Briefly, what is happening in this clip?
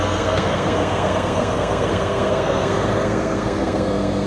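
John Deere knuckleboom log loader's diesel engine running steadily as the machine works.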